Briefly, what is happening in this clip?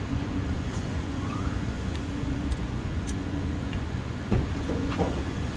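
Steady low rumble of a running vehicle engine.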